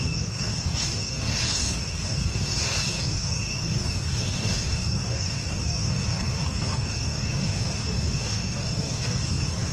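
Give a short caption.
Steady high-pitched insect drone holding several unchanging tones, over a constant low rumble.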